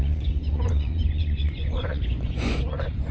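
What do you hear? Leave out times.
A chorus of frogs calling.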